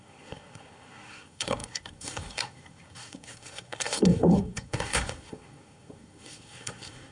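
Handling noise from a 3D-printed carbine kit on an airsoft pistol being moved about on carpet: scattered clicks and knocks, with a heavier thud about four seconds in.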